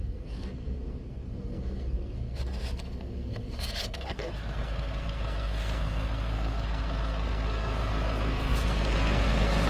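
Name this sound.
truck engine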